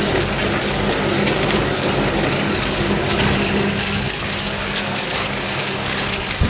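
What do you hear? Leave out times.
Anchovy peeling machine running: steady hum from its electric motor and gear reducer under a dense, even patter of dried anchovies pouring off the splitting slots and chute onto a pile.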